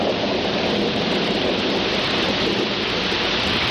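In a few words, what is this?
rain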